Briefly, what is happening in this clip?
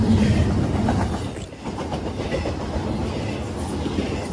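Double-stack intermodal freight cars of a CSX train rolling past close by: a steady rumble of steel wheels on the rails with recurring clicks.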